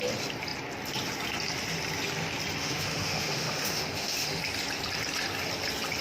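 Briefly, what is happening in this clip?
Water running from a tap into a washbasin, with a few small splashes and knocks as hands work under the stream.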